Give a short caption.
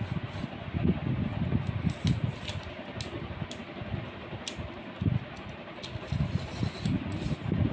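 Light clicks and knocks from a folding phone tripod being handled, its legs and joints worked by hand, over the running noise of a fan with a low uneven rumble.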